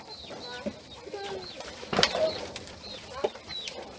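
Farmyard chickens clucking, with many short high chirps from birds or chicks, and a sharp knock about two seconds in.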